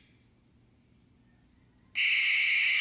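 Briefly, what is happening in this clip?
Barn owl screeching.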